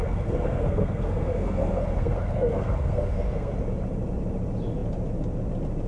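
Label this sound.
boat engine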